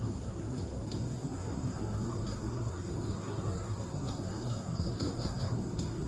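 Insects chirring steadily at a high pitch, with a short run of quick chirps about five seconds in, over a low background rumble.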